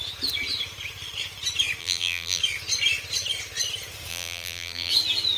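Small birds chirping: a string of short, high chirps, some of them sliding, with a steady low outdoor rumble underneath.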